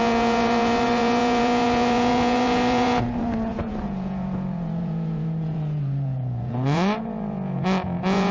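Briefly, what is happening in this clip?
Subaru BRZ race car's 2.0-litre flat-four, with an aftermarket header and single exhaust, heard from inside the cabin. It runs steady near the top of fifth gear.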